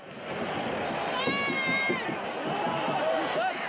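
A large football stadium crowd yelling and cheering, building up about half a second in, with individual fans' shouts standing out; one fan holds a long, high shout about one and a half seconds in.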